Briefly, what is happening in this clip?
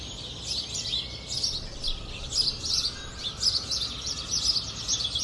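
Outdoor birdsong: many small songbirds chirping and trilling in quick high phrases over a low rumble of wind.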